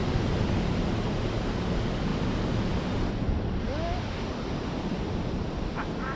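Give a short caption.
Water gushing through the lock's gates and churning into the pool below: a steady rush of noise.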